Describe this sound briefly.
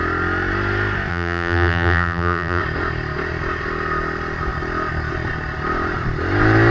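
Dirt bike engine running under the rider's throttle, its pitch rising and falling.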